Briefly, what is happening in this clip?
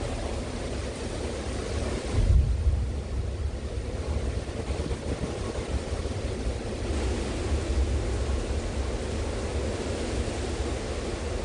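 Derecho winds and driving rain: a steady, loud rush of wind and rain with heavy wind rumble on the microphone.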